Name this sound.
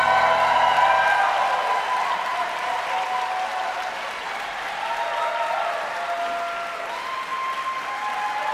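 audience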